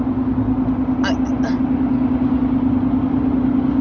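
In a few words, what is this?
car interior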